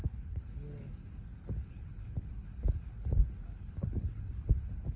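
Steady low rumble of an airliner cabin, with a dozen or so short, soft knocks at irregular intervals.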